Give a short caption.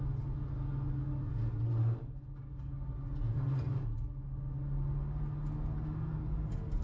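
MINI GP3 car's engine running under way, its low drone rising and falling in pitch as speed changes.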